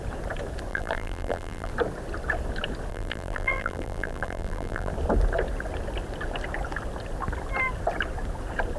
Galatas, Crete, underwater
hydrophone in the bay
Galatas, Greece, 2 May 2019